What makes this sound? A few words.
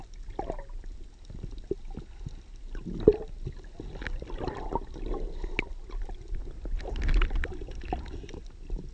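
water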